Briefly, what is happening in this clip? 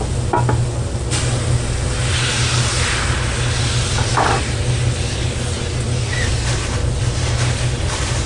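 Crepe batter sizzling with a steady hiss on a hot griddle.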